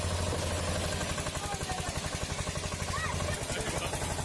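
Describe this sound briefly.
1990 Eicher tractor's diesel engine running with a rapid, even chug, the tractor bogged down in mud.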